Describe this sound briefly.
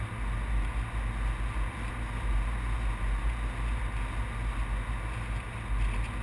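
Steady wind rumble and road noise from a vehicle driving at highway speed, with wind buffeting a front-mounted camera's microphone.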